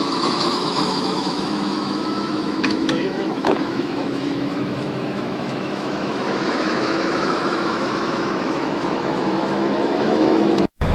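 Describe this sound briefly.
Road and engine noise inside a car moving slowly in traffic, with faint voices in the cabin and a few sharp ticks.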